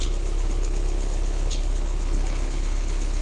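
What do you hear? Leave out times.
Car audio system with two 12-inch subwoofers playing a steady, very deep bass note at high volume, heard from outside the car.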